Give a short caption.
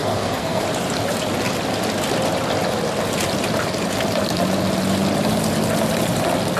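Storm water running down a house's gutter downspout: a faint, steady rush.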